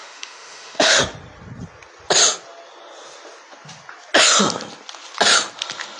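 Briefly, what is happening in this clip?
A man coughing repeatedly.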